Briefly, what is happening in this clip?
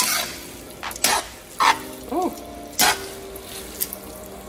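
A cooking utensil stirring noodles and sauce in a hot pan, with irregular sharp knocks and scrapes against the pan over a light sizzle.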